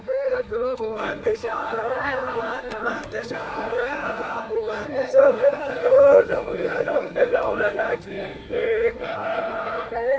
Sinazongwe, Zambia - Voices singing in the dark...
walking home in the evening from Zongwe FM studio at Sinazongwe Primary, i hear singing by many voices in the dim light... i come closer and linger for a moment among the groups of young people... there had been a choir rehearsal at the Adventist church... now choir folk is still lingering in small groups continuing with their singing...
Southern Province, Zambia, 28 July 2018